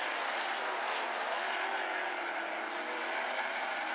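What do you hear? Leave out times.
A pack of 360 sprint cars, 360-cubic-inch V8 racing engines, running at race speed on a dirt oval. Several engines sound at once, their notes rising and falling continuously as the cars lap.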